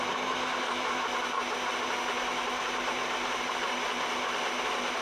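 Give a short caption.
NutriBullet blender motor blitzing garlic, fresh herbs and olive oil into chimichurri.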